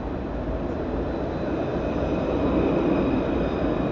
ambiance enregistrée lors du tournage le 3° jours en novembre, Decembre 2009
Grenoble, France